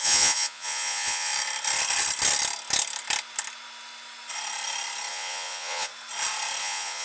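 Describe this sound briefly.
Wood lathe starting up.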